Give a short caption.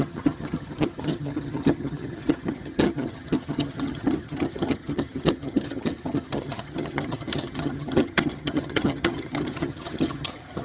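Summer toboggan sled running fast down a stainless steel trough: a continuous rumble with many sharp clacks and rattles all the way through.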